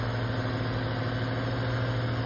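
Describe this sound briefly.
Allis-Chalmers tractor engine running hard at a steady note as it pulls a weight sled.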